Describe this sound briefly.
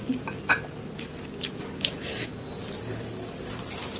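Crisp fuchka (pani puri) shell crunching as it is bitten and chewed, in a few short crunches.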